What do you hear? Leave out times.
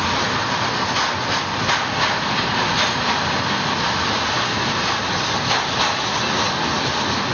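Freight train of container flat wagons and tank-container wagons rolling past close by, a steady loud rolling noise from the wheels on the rails with faint repeated clicks.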